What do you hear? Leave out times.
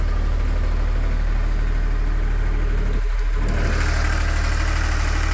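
Mahindra three-cylinder diesel engine of a 15 kW, 1500 rpm generator set running steadily with a low, even drone.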